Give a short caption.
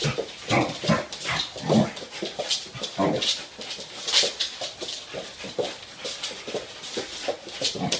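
Puppy making short excited vocal noises again and again while tugging on a rope toy, with sharp clicks, likely its claws scrabbling on the hardwood floor.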